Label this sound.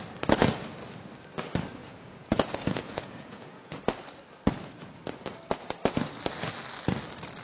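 fireworks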